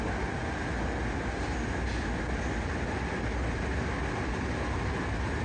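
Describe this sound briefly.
Yokohama Municipal Subway Blue Line 3000N-series train running through a tunnel, heard inside the car: a steady, loud rumble of wheels on rail and running gear.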